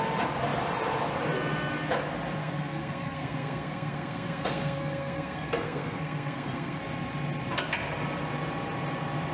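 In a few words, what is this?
CNC lathe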